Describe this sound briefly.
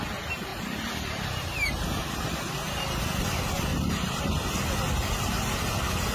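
Floodwater rushing over and along a road, a steady loud rushing noise mixed with wind buffeting the microphone.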